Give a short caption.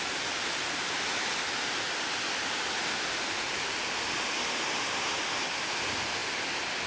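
Waterfall pouring into a rock pool: a steady, loud rush of falling water.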